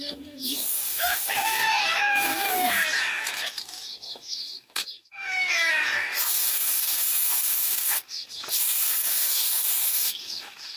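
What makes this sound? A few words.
spray can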